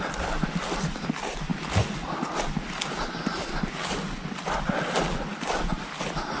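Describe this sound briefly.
Footsteps of someone walking through long meadow grass, a steady uneven run of soft steps and grass swishing.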